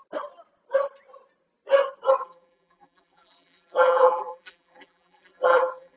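A dog barking: about seven short, separate barks at irregular intervals, with a slightly longer one about three and a half seconds in.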